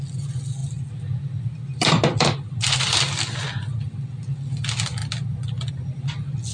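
A small glass jar set down on a tabletop: a quick cluster of three sharp clinks a little over one and a half seconds in. Short hissing noises and a few faint handling ticks follow, over a steady low hum.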